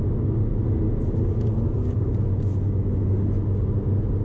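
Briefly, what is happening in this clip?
Mini R56's four-cylinder engine with a decatted exhaust, heard from inside the car's footwell while driving, with steady road and tyre noise.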